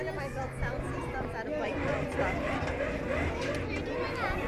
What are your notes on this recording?
Messing with fun things at the Science Center.